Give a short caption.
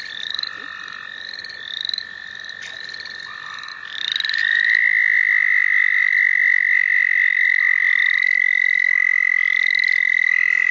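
Frog and toad chorus on a spring night, led by an American toad calling close by.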